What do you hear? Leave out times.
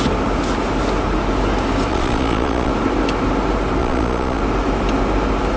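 Steady road and engine noise heard inside a moving car's cabin.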